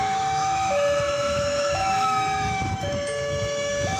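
Railway level-crossing alarm sounding its two-tone hi-lo warning, switching between a higher and a lower tone about once a second, the signal that a train is about to pass. A low rumble runs underneath.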